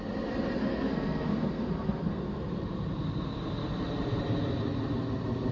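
Steady, dense rumbling drone presented as the sound of Neptune, fading up at the start. It is a space sonification: a probe's electromagnetic recordings turned into audio, since space carries no sound.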